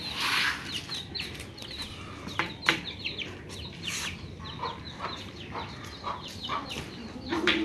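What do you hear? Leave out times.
Chickens clucking and peeping: many short, high calls scattered through, with small clicks between them.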